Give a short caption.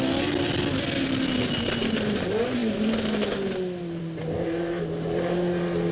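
Tyrrell P34's Cosworth DFV V8 racing engine revving hard through the gears, its pitch climbing in each gear and falling back at the shifts and under braking.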